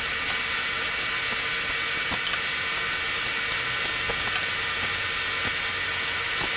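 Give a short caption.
A steady high-pitched hiss with faint whining tones, broken by a few sharp clicks of pliers and hand tools working on wiring.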